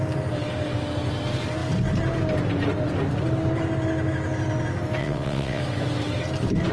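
Ponsse Scorpion harvester's engine and hydraulics heard from inside the cab: a steady low running sound with a pitched hum that dips briefly and comes back as the crane and harvester head work. Two sharp thumps stand out, about one and a half seconds in and near the end.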